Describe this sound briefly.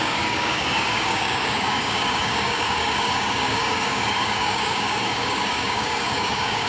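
Handheld gas torch with a yellow fuel cylinder burning with a steady rushing hiss as it heats a copper pipe joint for soldering.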